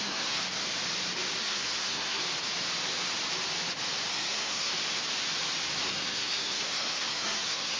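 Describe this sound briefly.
Mark VII Aquajet GT-98 rollover car wash working over a pickup truck: a steady rushing hiss with a faint low hum underneath.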